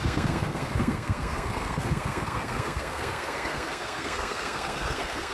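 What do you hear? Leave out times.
Fast river current running steadily over a shallow riffle, with splashing at the surface. Wind buffets the microphone in low, uneven gusts.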